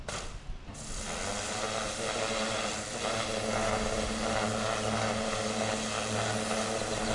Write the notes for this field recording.
man washing a roof of a detached house with a power washer. bit wind distortion around 1:45. (sony d50)